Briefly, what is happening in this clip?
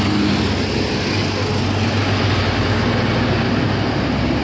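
Heavy trucks' engines running with a steady low rumble as they work round a hairpin bend.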